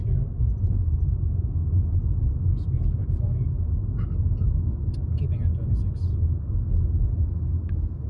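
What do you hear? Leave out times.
Road noise inside a moving car's cabin: a steady low rumble of tyres and engine, with scattered faint clicks and knocks.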